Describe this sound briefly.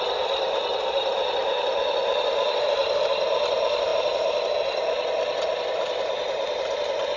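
Electric drive motors and gearing of 1:16 radio-controlled military models, a half-track and an armoured car, whining steadily as the vehicles drive.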